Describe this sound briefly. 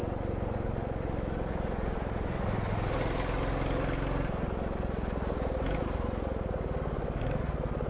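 Royal Enfield Classic 350's single-cylinder engine thumping through its exhaust on the move, its pitch climbing in each gear and dropping at each shift.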